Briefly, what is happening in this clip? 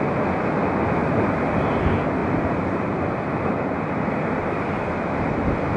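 Sea surf breaking and washing over a rocky shore below.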